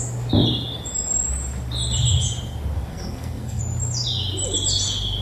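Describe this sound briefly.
Birdsong: repeated high chirps and trills sliding downward in pitch, over a low steady hum.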